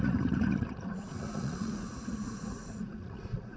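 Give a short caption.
Scuba diver breathing through a regulator underwater: a hissing inhalation.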